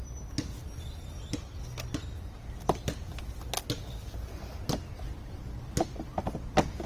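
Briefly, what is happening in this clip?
Irregular plastic clicks and knocks as the air filter box and intake duct are fitted back together by hand.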